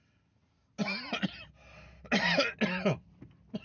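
A man coughing in harsh bouts: a couple of coughs about a second in, a louder run of coughs a little past two seconds, and a short one near the end.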